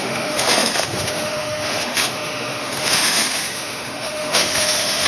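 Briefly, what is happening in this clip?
Shark vacuum running over carpet, its brushroll sucking up a thick pile of dry crunchy debris: a steady motor hum under frequent irregular clicks and crunches as the bits are pulled up into the head.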